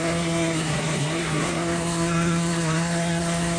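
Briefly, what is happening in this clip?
Gas-powered two-stroke cut-off saw running at high revs, its blade cutting through the steel casing of a water heater tank.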